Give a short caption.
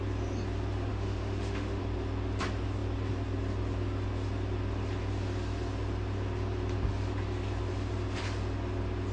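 Window air conditioner running with a steady hum, with a few light knocks and rustles as bedding is handled on a bed.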